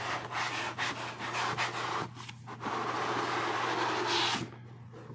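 Cardboard and packaging rubbing and scraping as a snugly fitted inner box is slid up out of its cardboard outer box, with small crinkles and taps; the scraping grows louder for its last second or so and stops about a second and a half before the end.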